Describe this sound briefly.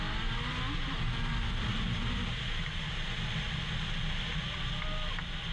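Yamaha FZR1000 sport bike's inline-four engine heard from the bike while riding.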